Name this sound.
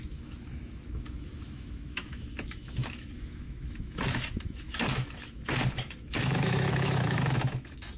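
dirt bike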